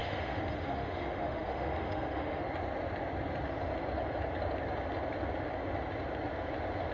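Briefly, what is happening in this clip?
A pair of Class 37 diesel-electric locomotives running steadily, their English Electric V12 diesel engines giving an even, unchanging sound.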